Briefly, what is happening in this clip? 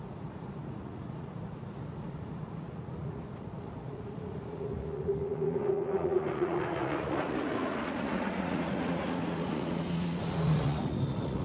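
Military aircraft engines during carrier landings.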